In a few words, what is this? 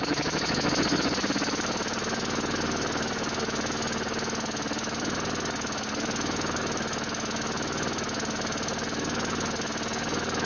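lawnmower engine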